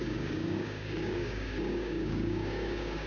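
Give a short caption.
BMW F850GS parallel-twin motorcycle engine running under throttle while riding, its revs swelling and easing off several times.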